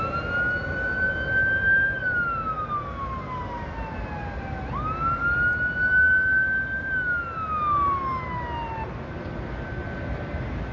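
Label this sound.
siren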